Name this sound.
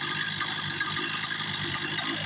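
snowmobile engine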